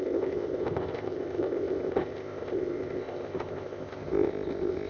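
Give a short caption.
Motorcycle engine running while riding, with road and wind rumble on the microphone.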